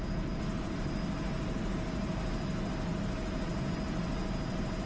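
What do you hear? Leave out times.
Helicopter in flight heard from inside the cabin: a loud, steady drone of engine and rotor with a thin steady whine over it.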